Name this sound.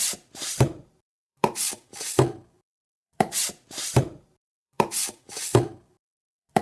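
knock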